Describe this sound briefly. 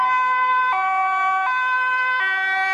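Dutch ambulance two-tone siren alternating between a high and a low note, the sign of an urgent A1 run with blue lights.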